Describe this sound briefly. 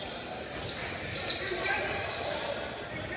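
Basketball game in a large, echoing gym: a ball bouncing on the hardwood court, with a steady stream of sharp knocks and players' voices calling out across the hall.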